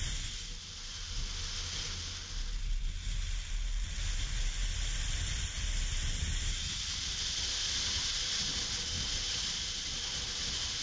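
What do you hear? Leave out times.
Strong wind buffeting the action camera's microphone, a low rumble under a steady hiss of wind-blown sand.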